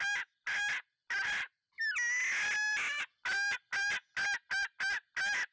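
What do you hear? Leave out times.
An F1 (first-generation hybrid) junglefowl hen cackling, a call used to lure junglefowl cocks.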